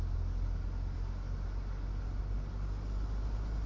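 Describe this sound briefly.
A car driving along a country road: a steady low rumble of engine and road noise.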